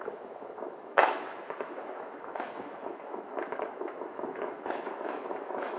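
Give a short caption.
Many fireworks and firecrackers popping and cracking over a steady background crackle.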